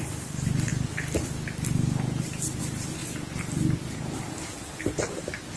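Grey tabby cat purring faintly while being scratched under the chin, the low purr swelling and easing with each breath. A few soft clicks about four and a half seconds in.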